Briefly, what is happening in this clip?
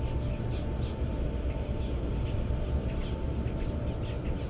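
Light drizzle pattering as scattered small ticks, over a steady low rumble.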